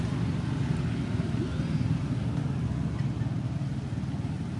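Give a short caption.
Steady low outdoor background rumble.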